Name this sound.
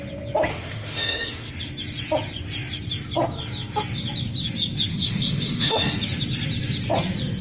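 chicken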